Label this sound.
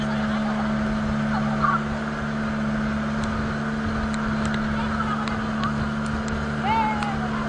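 boat engine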